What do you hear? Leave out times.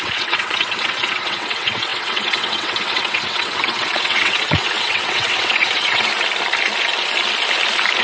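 Beef vadai (lentil-and-minced-beef fritters) deep-frying in hot oil in a large aluminium pan: a dense crackling sizzle with scattered sharp pops as the balls go in, building slowly to a steady sizzle.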